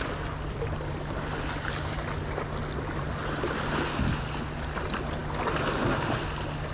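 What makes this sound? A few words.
ocean waves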